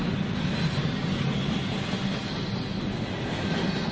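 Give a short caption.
Train rolling past: a steady rumble of wheels on rail with a low, even diesel engine drone underneath and faint clicking from the wheels over rail joints.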